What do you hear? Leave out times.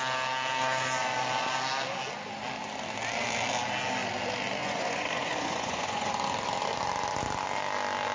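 Small two-stroke pocket mini bike engines buzzing at high revs, their pitch rising and falling with the throttle.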